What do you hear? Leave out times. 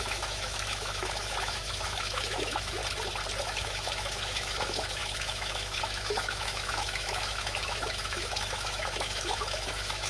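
Oase Water Starlet pond fountain: its jets of water falling back onto the pond surface in a steady splashing and trickling, with many small droplet patters.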